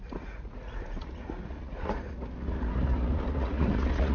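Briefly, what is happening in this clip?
Mountain bike riding over a rough dirt trail: continuous rattling and clattering of the bike with tyre noise, and wind rumbling on the action camera's microphone.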